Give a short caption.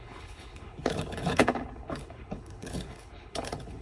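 Soft eating sounds: a spoon scraping and clicking against a ceramic plate.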